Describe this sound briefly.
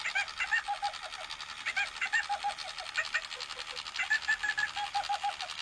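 A 1995 Tickle Me Elmo giggle box running: Elmo's recorded high-pitched giggle plays from its small speaker in quick runs of short 'ha-ha' syllables. Under it, the vibration motor with its off-centre weight buzzes and rattles the plastic box. The toy is working again after reassembly.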